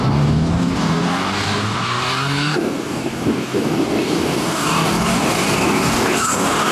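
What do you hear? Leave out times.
Rally cars driven hard on a tarmac circuit: engines revving up through the gears in repeated rising climbs, with tyres squealing, in several short clips cut together.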